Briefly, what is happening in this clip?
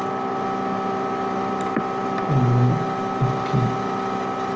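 Steady electrical hum made of several tones.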